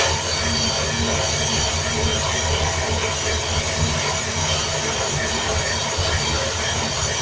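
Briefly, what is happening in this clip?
Prototype drum coffee roaster running over a gas burner with green coffee beans in the drum: a steady low mechanical hum, with a few sharp clicks.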